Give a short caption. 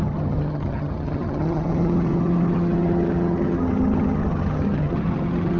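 Muscle car engine heard from inside the car at track pace.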